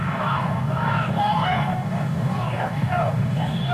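Field-level ambience of a soccer match: several distant voices shouting and calling across the pitch, overlapping, over a steady low background hum.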